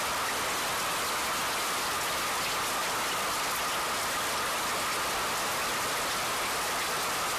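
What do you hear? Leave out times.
Heavy rain falling: a loud, steady, dense hiss.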